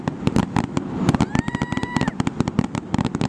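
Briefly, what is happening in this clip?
Fireworks display: a rapid, continuous string of bangs and crackles from aerial shells bursting.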